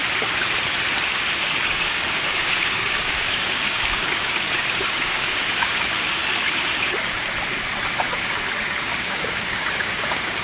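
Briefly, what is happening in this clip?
A small stream running steadily over rocks.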